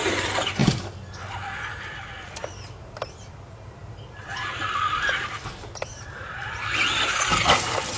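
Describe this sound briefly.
Traxxas Rustler XL-5 RC truck's electric motor whining up and down in repeated bursts as the throttle is worked, with its tyres running over dirt and dry leaves.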